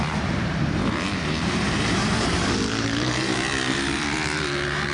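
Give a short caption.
Several motocross dirt bike engines revving on a track, their pitch rising and falling as the riders accelerate, shift and back off, overlapping one another.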